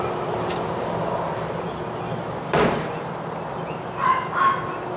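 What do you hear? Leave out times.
A dog barking several times in short clusters.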